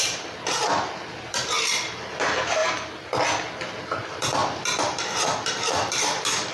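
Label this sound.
spoon and pan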